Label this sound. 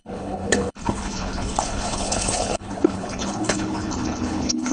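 water pouring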